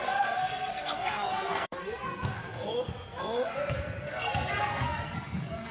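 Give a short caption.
Basketball game sounds on a hardwood gym court: sneakers squeaking in short, repeated chirps and a basketball bouncing, with indistinct voices calling out.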